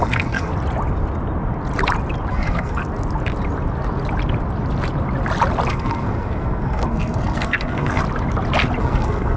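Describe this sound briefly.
Paddling a stand-up paddleboard on a river: steady water swishing and lapping, with frequent short sharp splashes and knocks from the paddle strokes.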